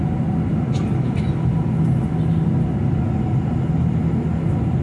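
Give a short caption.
Jet airliner cabin noise in cruise flight: a loud, steady, deep drone with a few faint steady tones above it.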